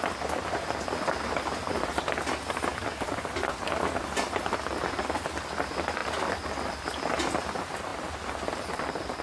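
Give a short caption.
Steady rain falling on surfaces, with many close drops ticking, and a faint high tone that comes and goes above it.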